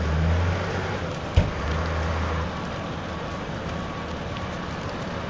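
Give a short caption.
Fire engine at a working house fire: a steady wash of engine and fire noise.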